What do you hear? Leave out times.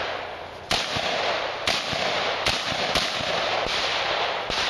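Gunshots from a Glock 17 9mm pistol fired in quick strings, mostly in pairs, with short pauses between strings.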